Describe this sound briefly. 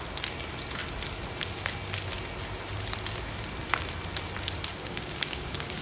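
A large building fire burning, with frequent sharp crackles and pops over a steady rushing noise.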